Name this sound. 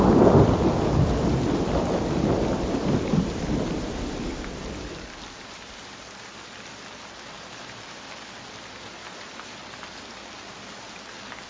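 thunderstorm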